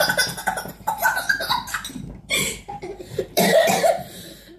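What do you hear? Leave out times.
A person coughing in several fits: a quick run of coughs early on.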